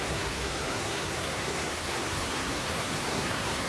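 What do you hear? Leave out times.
Waterfall rushing, a steady even roar of falling water.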